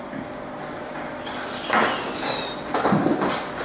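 A quiet first half, then a man's disgusted gasps and gagging noises at the smell of a glass of vinegar and milk, mixed with squeaky stifled laughter, starting about halfway through.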